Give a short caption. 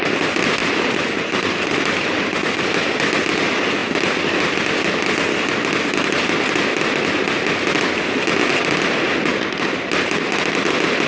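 Ground firework fountains spraying sparks: a steady rush of noise with dense crackling and many sharp pops throughout.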